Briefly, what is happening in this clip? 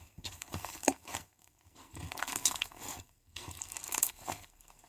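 Fluffy slime and balloon slime being kneaded together by hand.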